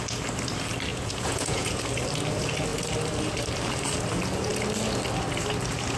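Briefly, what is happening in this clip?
A litter of Boston Terrier puppies lapping and smacking at a bowl of wet puppy mash: a continuous patter of small wet clicks and slurps.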